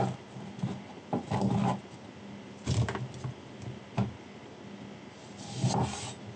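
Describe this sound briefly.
Chef's knife slicing through lemons.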